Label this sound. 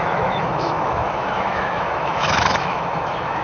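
horse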